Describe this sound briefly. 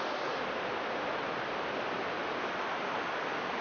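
Rushing water of a fast mountain river in a gorge, a steady, even hiss with no breaks.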